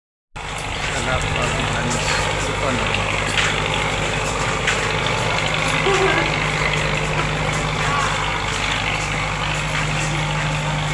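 A large engine idling with a steady low hum, under the chatter of people nearby.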